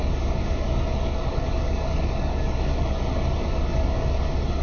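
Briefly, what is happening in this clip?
Helicopter in cruising flight, heard from inside the cabin: a steady, loud drone of rotor and engine, heaviest in the low end, with a thin steady tone running through it.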